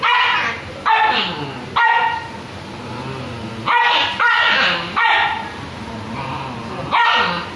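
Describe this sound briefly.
A young tan-and-white dog barking in about a dozen short, high-pitched barks spaced unevenly, lunging at a person's hand. This is the defensive, aggressive barking of a dog with trust issues toward people.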